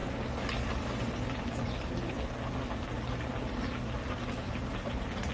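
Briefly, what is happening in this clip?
A pan of mussels boiling in broth, giving a steady bubbling hiss, with a few light taps.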